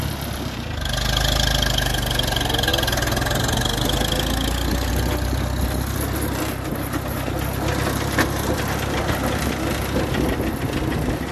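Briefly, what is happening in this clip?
1951 Farmall BM tractor's four-cylinder engine idling steadily.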